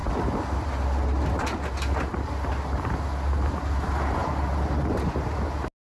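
Open-sided tour bus driving uphill: engine and road noise under a heavy low rumble, with a few sharp knocks. The sound cuts off suddenly about five and a half seconds in.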